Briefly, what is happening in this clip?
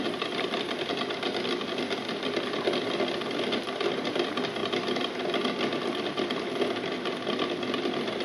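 Eggs boiling hard in a stainless steel pot: water at a rolling boil bubbling steadily.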